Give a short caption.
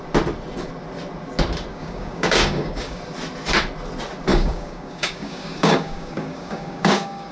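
Irregular sharp wooden knocks and clacks, about nine in all.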